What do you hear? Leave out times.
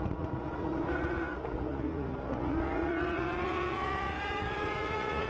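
Motorcycle engine running at high revs.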